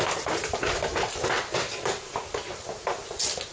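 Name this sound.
footsteps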